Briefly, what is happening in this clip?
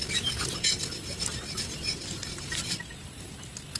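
Irregular small clicks, crackles and rustles of kadam fruits (Neolamarckia cadamba) being bitten into, peeled and handled by hand.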